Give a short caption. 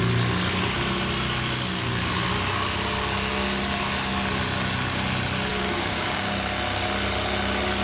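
Farmall tractor's engine running steadily under load as it drags a weight-transfer sled at walking pace.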